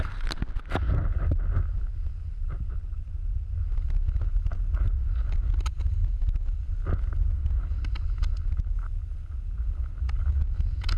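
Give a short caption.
Wind buffeting the action-camera microphone as a snowboard runs down a snowy slope, a steady low rumble, with the board scraping and clicking over the snow.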